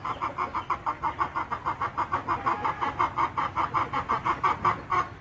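An animal call: one short note repeated evenly and fast, about six times a second, growing slightly louder, then stopping about five seconds in. A fainter steady call follows.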